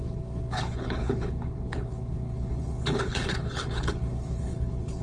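Light plastic clicking and rattling as false press-on nails are picked through and sorted: a few clicks about a second in, then a quick cluster of clicks about three to four seconds in.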